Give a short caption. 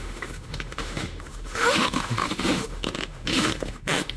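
Rustling and scraping of a 600D fabric hunting backpack being handled, with a zipper that has come loose being worked.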